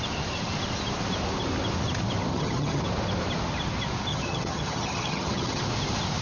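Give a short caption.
Golf club striking balls on chip and pitch shots: five sharp clicks spread out, two of them much louder. A bird sings repeated rapid high trills throughout, over steady outdoor background noise.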